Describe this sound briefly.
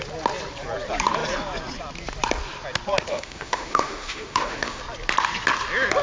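Irregular sharp pops of pickleball paddles hitting a plastic ball, coming in clusters.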